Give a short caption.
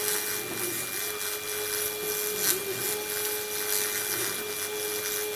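OpenBuilds C-beam CNC router engraving a foam board: the spindle gives a steady high whine over a hiss of cutting.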